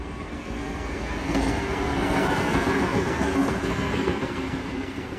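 Two-car diesel railcar set running through the station without stopping: engine hum and wheels on the rails, growing to its loudest as it passes about one and a half to three and a half seconds in, then fading as it draws away.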